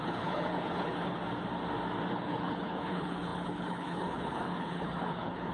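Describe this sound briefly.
Metro train standing at the platform with its doors open: a steady hum from its idling onboard equipment over the station's background noise.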